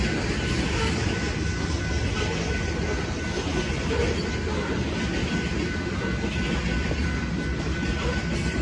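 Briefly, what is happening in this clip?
Covered hopper cars of a freight grain train rolling through a grade crossing.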